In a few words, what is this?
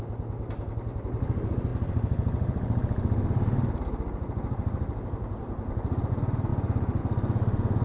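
motorcycle engine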